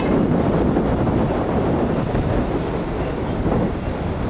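Wind buffeting the microphone over a steady rumble of highway traffic, with a brief high tone right at the start.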